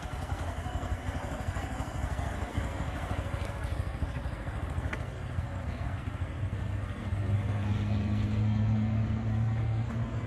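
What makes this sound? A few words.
motorcycle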